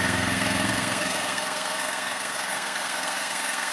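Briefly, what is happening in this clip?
Small engine running steadily, driving the pump of a power sprayer that feeds a disinfectant hose.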